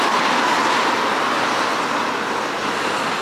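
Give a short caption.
Road traffic on a town street: cars passing with a steady rush of engine and tyre noise.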